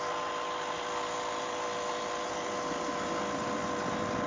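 Greenworks 2300 PSI electric pressure washer running with the trigger held: a steady motor-pump whine with a high tone over the hiss of the 15-degree nozzle jetting water into a lidded bucket.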